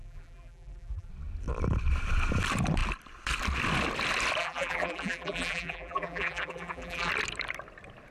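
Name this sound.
water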